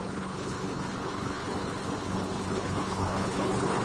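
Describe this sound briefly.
A gas walk-behind lawn mower's engine running steadily while mowing.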